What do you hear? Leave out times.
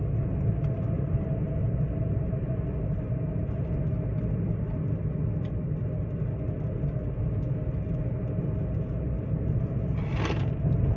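Chevrolet Spin 1.2 LT cruising at steady speed, heard from inside the cabin: a continuous low drone of road and tyre noise with a faint engine hum.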